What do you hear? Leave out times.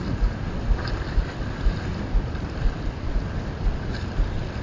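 Sea water washing and lapping against jetty rocks, with wind buffeting the microphone in irregular low thumps.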